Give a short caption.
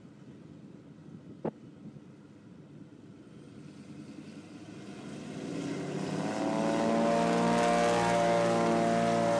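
de Havilland Canada DHC-6 Twin Otter floatplane's twin turboprop engines run up to takeoff power as it accelerates across the water on its floats.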